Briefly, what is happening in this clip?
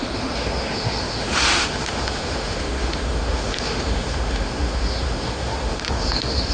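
Outdoor ambience.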